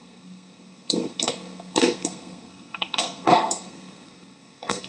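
Scattered clicks of a computer mouse and keyboard, about seven in all at irregular intervals, over a faint steady low hum.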